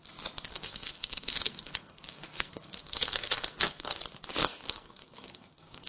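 Foil wrapper of a 2023 Upper Deck Marvel Platinum trading-card pack being torn open and crinkled, a dense crackling that stops abruptly near the end.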